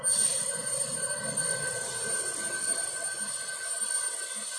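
CO2 laser marking machine working on plywood. A steady high whine comes in about a quarter of a second in and holds over the machine's steady hum and hiss.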